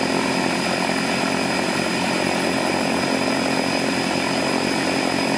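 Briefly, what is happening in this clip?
Beechcraft 99's Pratt & Whitney PT6A turboprop engines running on the ramp: a loud, steady turbine whine with propeller buzz.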